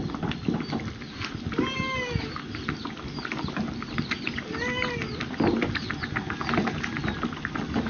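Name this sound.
cat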